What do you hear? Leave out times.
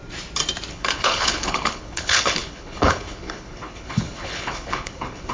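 Irregular clicks and clatter of small hard parts being handled: a carbon-fibre quadcopter frame and its metal standoffs and screws knocking together and against the work mat.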